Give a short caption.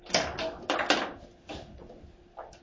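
Table football being played: irregular hard knocks and clacks of the ball struck by the plastic players and the rods being worked, with a few much louder shots.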